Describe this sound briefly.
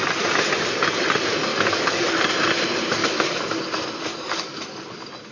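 Pakistan Railways passenger train coaches rolling past at close range.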